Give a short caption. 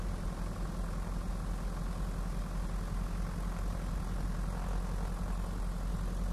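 A Piper Super Cub on amphibious floats: its flat-four piston engine and propeller run steadily at low taxi power.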